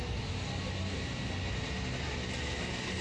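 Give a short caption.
Steady low rumble of a motor vehicle's engine running.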